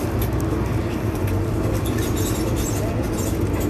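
Mercedes-Benz Citaro C2 Hybrid city bus idling at a stop, a steady low engine rumble.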